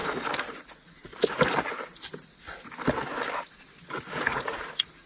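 A stick stirring thick paint in a plastic bucket, swishing through the mix and knocking against the bucket a few times. Behind it, a steady high-pitched drone of insects.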